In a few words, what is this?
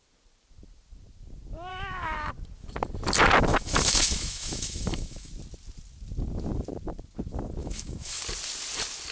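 camera rustling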